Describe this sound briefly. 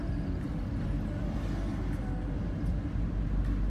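Road noise inside a moving car.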